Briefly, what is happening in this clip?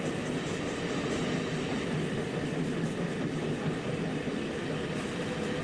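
Freight train of loaded double-deck car-carrier wagons rolling past at steady speed: a continuous rumble of steel wheels on rail.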